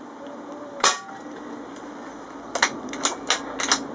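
Air rifle firing a single pellet at about 794 fps (11.8 ft-lbs): one sharp crack about a second in, with a short ring after it. About two seconds later come several lighter clicks.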